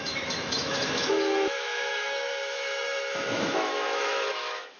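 Train horns and whistles sounding in a series of held chords, each cut abruptly into the next. They stop suddenly near the end.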